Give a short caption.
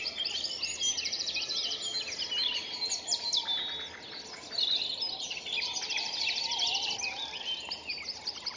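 Dawn-chorus-like mix of many songbirds singing at once, with overlapping chirps and fast trills and no break.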